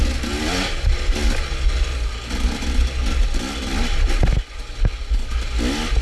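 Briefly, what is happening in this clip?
KTM dirt bike engine revving up and down again and again, its pitch rising and falling with the throttle over rough trail. Heavy low rumble and frequent sharp knocks and rattles from the bike jolting over bumps run through it.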